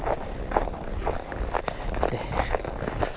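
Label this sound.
footsteps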